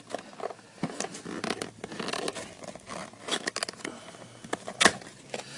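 Small cardboard retail box being opened by hand: irregular scraping, rustling and crackling of the card, with one sharp click about five seconds in.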